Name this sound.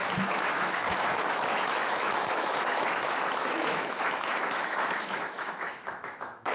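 applause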